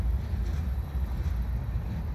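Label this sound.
freight train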